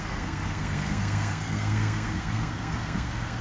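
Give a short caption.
Commercial front-loading washing machine running its wash cycle: a steady low motor hum as the drum turns a wet load, with a couple of short knocks.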